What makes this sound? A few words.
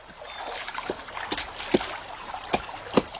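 pounding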